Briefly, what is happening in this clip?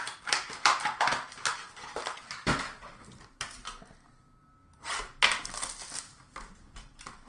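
Cardboard trading-card box and its wrapper being handled and torn open: crinkling, rustling and tearing in bursts.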